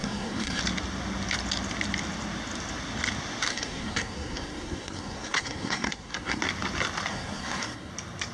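Hard-bodied fishing lures and a clear plastic tackle box clicking and rattling as fingers pick through them: irregular sharp clicks, busiest and loudest about five to seven seconds in, over a steady low outdoor rumble.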